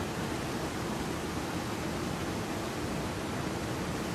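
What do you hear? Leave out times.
The waterfall at Red Rock Falls rushing steadily: an unbroken, even noise of falling water.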